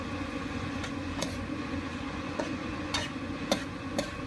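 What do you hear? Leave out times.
A spoon stirring chopped tomatoes, onion and tomato paste in a pan, with scattered clicks and scrapes of the spoon against the pan over a steady low hum.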